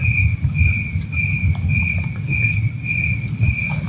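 A cricket chirping faintly and steadily in the dark, a high even chirp repeating about two and a half times a second, over a low rumble of handling noise.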